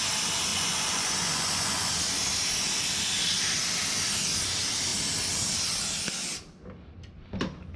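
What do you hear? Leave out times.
Handheld steam cleaner blasting a steady hiss of steam onto a refrigerator's evaporator coil to defrost it.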